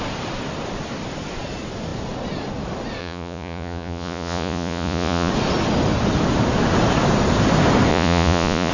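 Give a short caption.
Small sea waves washing in over shoreline rocks.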